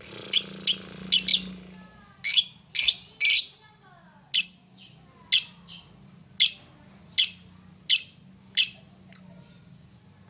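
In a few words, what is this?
lovebird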